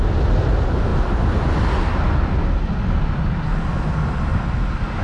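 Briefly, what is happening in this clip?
Driving noise from a camera on a Jeep Wrangler's hood: a steady low wind rumble on the microphone over the engine and tyre noise.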